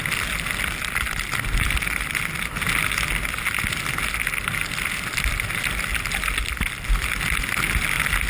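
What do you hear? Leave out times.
Skis hissing steadily through snow on a downhill run, with wind rumbling on the microphone. A few sharp knocks cut through it.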